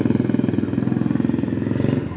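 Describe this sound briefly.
Apollo 125cc pit bike's single-cylinder four-stroke engine running under throttle as it is ridden.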